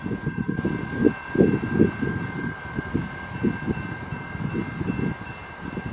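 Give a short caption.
A train rolling past, with an uneven low rumble and clatter.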